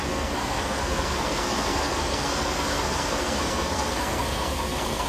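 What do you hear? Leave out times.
Semi-truck diesel engines idling, a steady low rumble.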